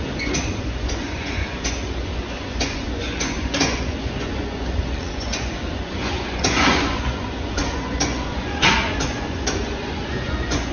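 Busy gym room noise: a steady low rumble with scattered sharp clicks and knocks, and three short hissing rushes about half a second each.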